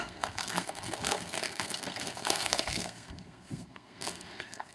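Cellophane shrink wrap being torn and peeled off a trading card box, crinkling steadily for about three seconds, then fading to a few lighter rustles and a click.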